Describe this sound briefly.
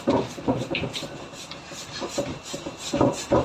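Hands working semolina makrout dough, with irregular rubbing, scraping and light tapping.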